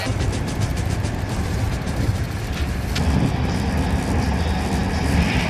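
Steady low rumble with voices in the background, cutting off suddenly to silence just before the end.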